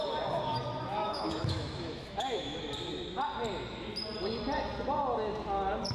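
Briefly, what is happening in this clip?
Players and spectators talking, with a basketball bouncing a few times on a hardwood gym floor, over short high squeaks.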